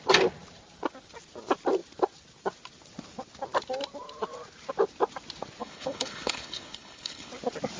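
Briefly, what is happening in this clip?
Hens pecking at a tray of sprouted clover: a string of short, quick taps, with soft clucking now and then.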